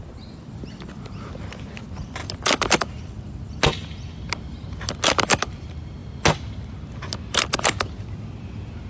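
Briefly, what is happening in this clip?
A toy gun being test-fired.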